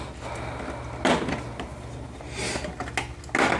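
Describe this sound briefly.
Plastic side fairing of a Yamaha R1 being pulled free of the bike.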